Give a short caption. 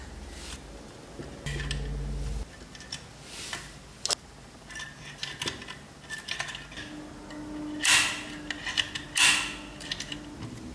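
Small metal model-kit parts clicking and tapping as they are handled and screwed together with a hex key.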